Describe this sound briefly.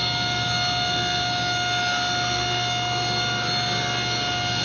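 Table saw ripping a thin plywood sheet: a steady blade whine over the sound of the cut.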